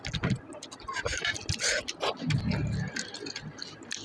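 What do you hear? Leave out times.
Close-up eating sounds of a person sucking snail meat out of the shells of a snail curry. Short wet slurps, lip smacks and mouth clicks come one after another.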